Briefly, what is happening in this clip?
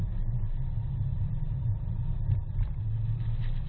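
Supercar engine running hard on a winding road, its pitch rising and falling as it accelerates and eases off, over steady wind and road noise at a bonnet-mounted camera.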